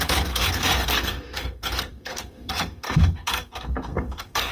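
Plastic bubble wrap crinkling and rustling under handling hands, dense at first and then breaking into a run of separate sharp clicks and crackles.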